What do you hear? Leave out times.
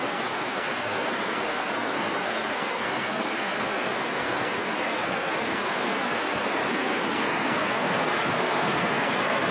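Steady rush of a waterfall and its rocky stream, growing gradually louder as it is approached.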